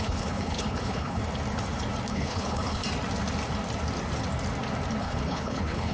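Battered perilla flower stalks deep-frying in a pot of hot oil: a steady sizzle with a few scattered crackles.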